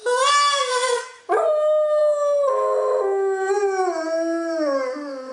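Dog howling in reaction to a squeaky, goose-call-like noisemaker: a short cry, then one long moaning howl of about five seconds that slowly falls in pitch.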